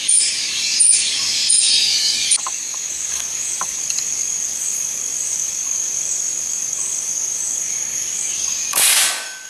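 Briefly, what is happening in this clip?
Forest insects calling.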